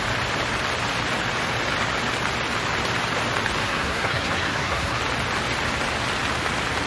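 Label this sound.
rain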